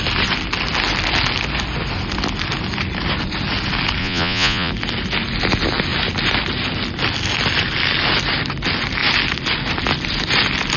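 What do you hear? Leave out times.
Thin plastic courier mailer bag crinkling and rustling in irregular bursts as it is handled.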